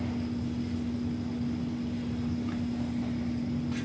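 A steady machine hum with a low rumble underneath, from an electric motor or fan running, with a light click near the end.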